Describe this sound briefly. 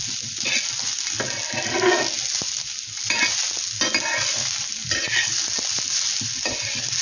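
Corn kernels sizzling in oil on a flat metal griddle (tawa) while a spatula stirs and scrapes them through the spice masala.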